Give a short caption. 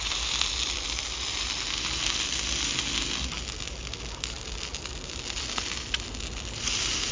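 Wood fire burning in a metal hobo stove with a few sharp pops.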